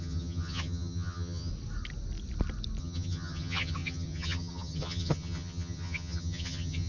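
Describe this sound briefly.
Stranded fish and prawns flapping in wet mud.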